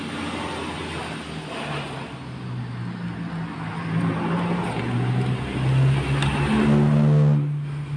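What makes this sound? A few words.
motorcycle engine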